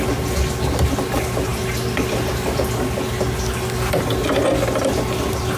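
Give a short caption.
Hands and needle-nose pliers working a plastic suitcase wire connector onto wires: soft rustling with a few small clicks, over a faint steady hum.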